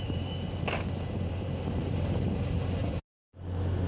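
Steady low hum of ship machinery under a rumble of wind on the microphone. A whistle-like tone carries on until about a second in, then a click, and the sound cuts out for a moment about three seconds in.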